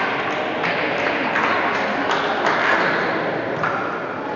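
Table tennis balls clicking in irregular, scattered strikes against bats and tables, over a steady murmur of voices.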